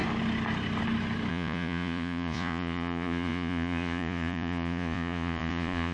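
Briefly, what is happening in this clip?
Ford Ranger PX ute's engine running steadily at low revs as the ute crawls down a rocky off-camber slope.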